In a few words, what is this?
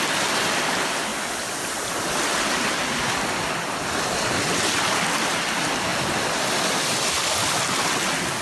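sea waves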